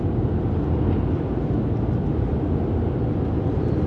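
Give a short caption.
Motorhome driving on the road, heard from inside the cab: a steady low rumble of engine and tyre noise.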